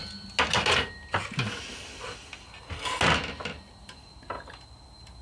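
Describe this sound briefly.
Scattered small clicks, taps and light clatter of hands handling a graphics card: its plastic fan shroud, aluminium heatsink and fan plug being worked with fingers and tweezers.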